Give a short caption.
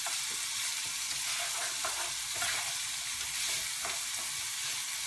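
Food sizzling in oil in a frying pan as a utensil stirs it.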